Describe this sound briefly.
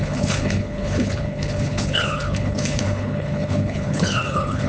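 Four-week-old kittens mewing.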